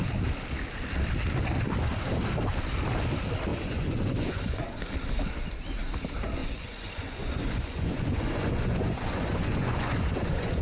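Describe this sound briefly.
Wind buffeting an action camera's microphone while a mountain bike runs fast down a dirt trail, with tyre noise and constant rattling of the bike over the bumps.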